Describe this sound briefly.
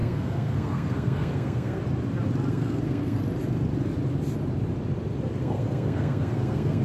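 Street traffic heard from a moving vehicle: steady engine and road noise.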